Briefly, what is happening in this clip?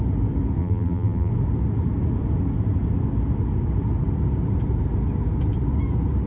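Steady cabin rumble of a Boeing 737 MAX 8 descending on approach, heard inside the cabin at a window seat over the wing: CFM LEAP-1B engine noise mixed with airflow.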